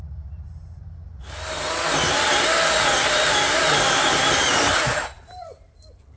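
Small electric chainsaw cutting into a dead branch: the motor and chain start about one and a half seconds in, run with a wavering whine for about four seconds, and stop abruptly.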